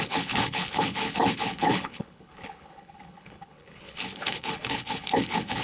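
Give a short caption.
Stone mano (metlapil) pushed back and forth over a stone metate, crushing cooked nixtamal corn kernels on the first, coarse breaking pass: a rough scraping full of small crunches.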